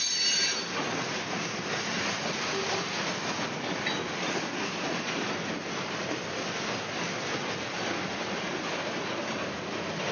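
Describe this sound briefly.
Freight train of open-top hopper cars rolling past at close range with a steady rolling rumble and rattle of wheels on rail.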